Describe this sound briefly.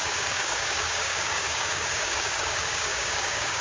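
Small forest stream flowing, a steady rush of running water with no change.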